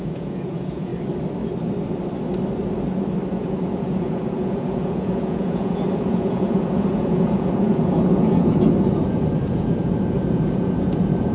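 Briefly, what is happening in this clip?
Airbus A320-200 jet engines heard from inside the cabin, their sound growing slowly louder at low power.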